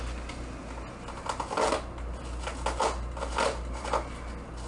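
A small knife slicing and scraping through the plastic wrapping of a package: a few short, sharp rasping cuts, starting about two seconds in.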